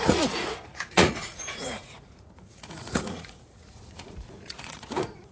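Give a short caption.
Creaking.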